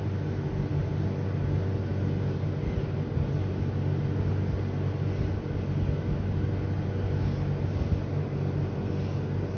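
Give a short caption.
A steady low mechanical hum with a constant drone, like a motor running.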